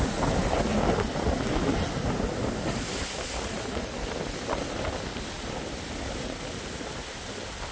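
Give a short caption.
Storm surf breaking on a claystone rock platform, with gusty wind buffeting the microphone.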